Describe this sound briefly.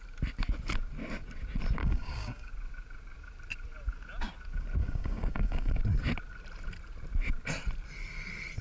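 Sea water sloshing and splashing around a camera held right at the surface as a swimmer moves through it, in several loud, uneven bursts.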